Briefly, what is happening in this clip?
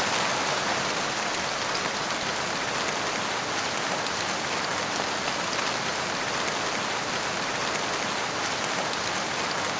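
Steady rain falling on a wet tiled porch floor: a dense, even patter of drops splashing on the tiles.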